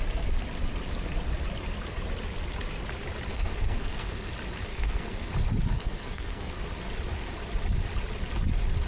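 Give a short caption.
Steady trickling and splashing of a small waterfall spilling over rocks into a koi pond.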